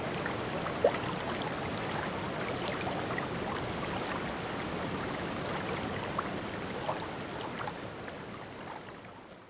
種瓜坑溪, 埔里鎮成功里, Taiwan - In the river stream
Brook, In the river, stream
Zoom H2n MS+XY